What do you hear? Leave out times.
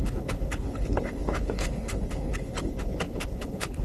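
Broad-bladed kitchen knife chopping shallots on a wooden cutting board.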